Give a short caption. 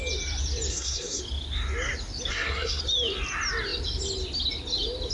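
Outdoor birdsong: many songbirds chirping and trilling together, with a pigeon or dove cooing over and over in a lower voice, over a low steady rumble.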